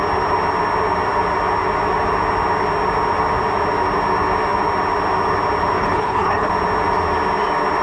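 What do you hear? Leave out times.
Koenic front-loading washing machine running with a loud, steady mechanical rumble and constant humming tones from its drum.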